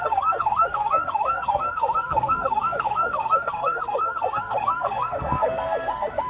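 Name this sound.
siren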